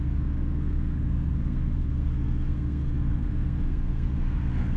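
Steady low drone of a 1997 Ford F-150 cruising at road speed, heard from inside the cab: engine and true-dual cat-back exhaust with road and tyre noise.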